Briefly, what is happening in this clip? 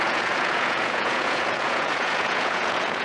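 Onboard sound of a racing kart's engine being driven hard around a track, its note slowly climbing along the straights and dropping away into the corners, under a steady rush of wind on the microphone.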